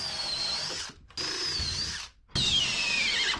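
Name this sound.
cordless drill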